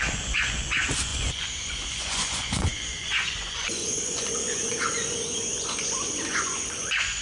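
Tropical rainforest ambience: a steady high insect drone, joined by another buzzing tone about three and a half seconds in, with short bird chirps now and then and a sharp click about two and a half seconds in.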